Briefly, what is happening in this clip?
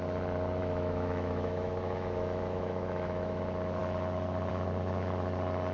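Diesel engine of heavy earthmoving machinery running steadily at a near-constant speed, a continuous low drone with only slight shifts in pitch.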